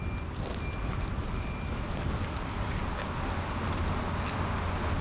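Steady outdoor background noise: a low rumble under a broad hiss, swelling slightly midway, with a few faint clicks.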